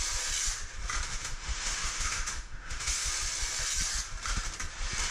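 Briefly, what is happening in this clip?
Technofix 'Coal Train' tin windup toy running: its clockwork mechanism whirring and the small tin cars rattling along the tin track.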